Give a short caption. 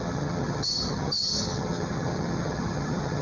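Mercedes-Benz O-500U city bus heard from inside its cabin, its diesel engine idling with a steady low hum.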